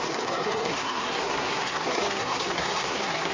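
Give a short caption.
Big Thunder Mountain Railroad's roller coaster mine train clattering steadily along its track, heard from a rider's seat.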